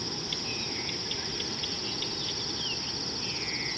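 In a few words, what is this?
insects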